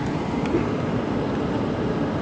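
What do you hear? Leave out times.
Steady road and engine noise heard from inside a moving car, a low even rumble.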